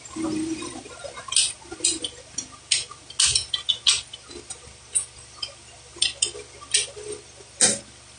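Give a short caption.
Parts of a Daisy Power Line 1200 air pistol clicking and tapping together as the slide is fitted back onto the frame during reassembly: a run of sharp, irregular clicks.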